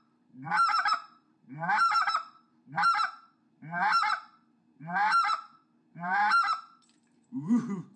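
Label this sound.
goose call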